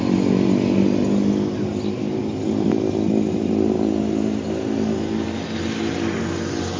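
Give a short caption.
A motor vehicle's engine, most likely a motorcycle, passing nearby.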